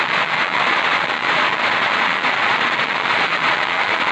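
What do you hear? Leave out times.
Heavy rain falling: a loud, steady hiss of downpour that doesn't let up.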